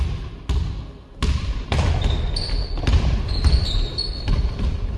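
A basketball bouncing on a sports hall floor, about one to two sharp bounces a second, each echoing in the hall. In the middle, shoes squeak briefly on the court several times.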